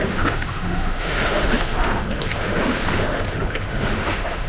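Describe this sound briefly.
Kayak paddling: water splashing and dripping off double-bladed paddles as they dip stroke after stroke, over a steady low rumble.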